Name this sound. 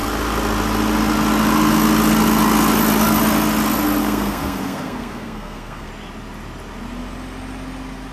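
backhoe loader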